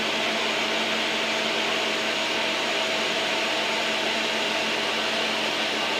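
Cooling fan of an air-cooled argon ion laser running steadily while the laser is on: an even rush of air with a faint steady hum underneath.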